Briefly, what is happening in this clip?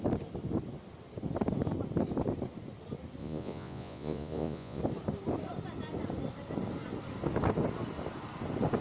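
Suburban EMU electric local train running, heard from its open doorway: rumble and an irregular clickety-clack of wheels over rail joints, with wind rush.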